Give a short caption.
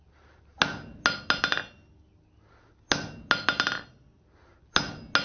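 Hand hammer striking a round veining butcher tool held in tongs on hot steel against the anvil.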